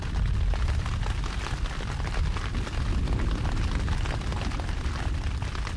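Thunderstorm noise heard from a small open boat: a loud, unbroken low rumble that eases slowly, with many small ticks and pops over it.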